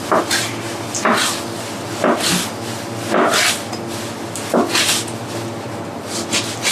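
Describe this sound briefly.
A knife cutting goat-lamb shoulder meat into stew cubes on a plastic cutting board.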